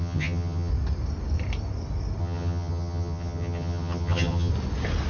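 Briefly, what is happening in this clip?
Steady high-pitched chorus of night insects, cricket-like, with a low rumble of handling noise underneath and a few sharp clicks and scuffs scattered through.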